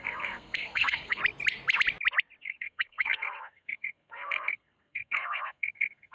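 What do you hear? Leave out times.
Rain quail calling: sharp, high notes repeated again and again, mostly in quick pairs and runs.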